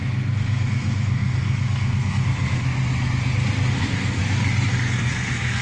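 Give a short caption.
GEU-20 (GE U20C) diesel-electric locomotive's engine pulling a passenger train as it accelerates past, a loud steady low engine drone.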